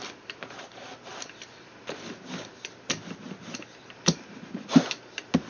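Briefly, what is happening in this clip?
A rubber brayer rolled across journal paper, with irregular clicks, taps and knocks from the roller and the handling.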